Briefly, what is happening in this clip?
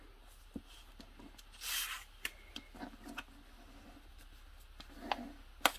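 Paper and acetate being handled and pressed down on a cutting mat: scattered light taps and rustles.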